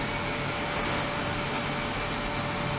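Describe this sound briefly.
Ultrasonic cleaning tank running: a steady hiss and hum of the water tank under ultrasonic drive.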